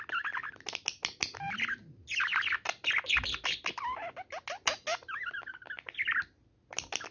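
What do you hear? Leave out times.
Pet budgerigars warbling and chattering at a mirror: a busy, near-continuous stream of chirps, squeaks and clicks with a few brief pauses.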